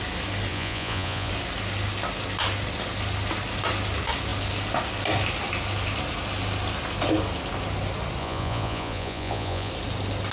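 Onion-tomato masala sizzling steadily in a metal kadai, with about eight sharp taps and knocks on the pan from the steel spatula and from eggs being cracked on it.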